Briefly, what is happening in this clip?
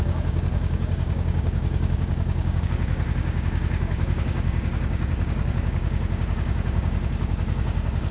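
Motorboat engine running steadily at cruising speed, with water rushing and splashing along the hull.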